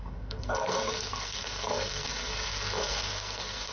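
Chopped onion and ginger dropped into hot oil in a nonstick pan, sizzling suddenly about a second in and then frying steadily.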